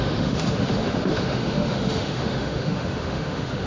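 Footsteps of people walking past on pavement over outdoor background noise, with one sharp click a little over a second in.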